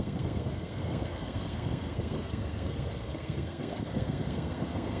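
A 125 cc motorcycle being ridden at about 30 km/h: the engine running under steady throttle, heard together with wind on the microphone as a continuous low, fluttering rumble.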